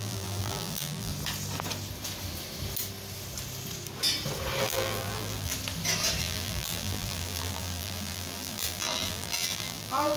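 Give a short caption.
Servo motor whirring as it drives the 3D-printed plastic gears and cams of a mechanical seven-segment clock, with the plastic segments clicking and clattering as they flip to change the digits.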